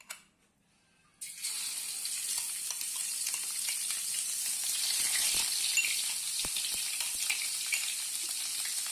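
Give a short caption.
Blended spice paste sizzling in hot oil in an aluminium wok and being stirred with a spatula. After a few sharp clicks.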